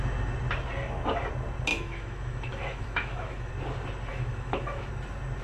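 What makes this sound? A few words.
frying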